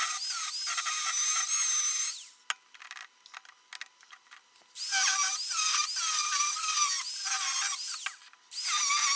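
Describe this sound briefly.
Angle grinder with a cut-off disc cutting rusty steel pipe.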